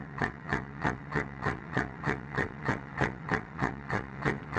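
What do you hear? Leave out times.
A semi truck's engine running steadily.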